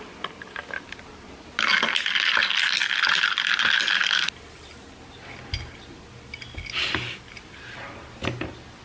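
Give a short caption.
Kitchen food-prep sounds.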